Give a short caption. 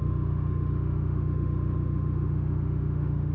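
A 2014 Fiat 500L's 1.4-litre turbocharged four-cylinder runs through a straight-piped exhaust, with the rear muffler and centre resonator removed. It idles steadily.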